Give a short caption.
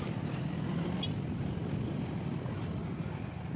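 Two-wheeler ridden through town traffic: a steady engine and wind rumble on the microphone.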